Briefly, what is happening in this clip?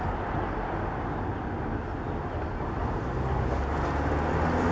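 Road traffic.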